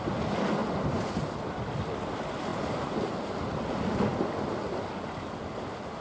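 Wind buffeting the microphone over a steady rush of sea water, with no distinct engine tone.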